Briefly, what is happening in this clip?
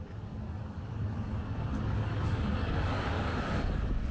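NS Class 1700 electric locomotive passing close by.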